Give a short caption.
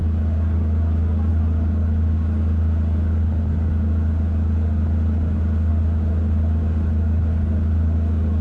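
Steady low drone of a cargo barge's diesel engine running, an even, unchanging hum.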